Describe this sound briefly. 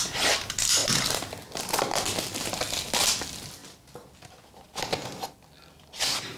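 Foil trading-card pack wrappers crinkling and tearing as they are handled and torn open. The rustling comes in uneven bursts.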